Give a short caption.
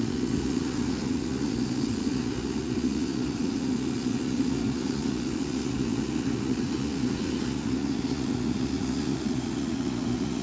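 Boeing 777-9's GE9X turbofan engines running at low ground thrust.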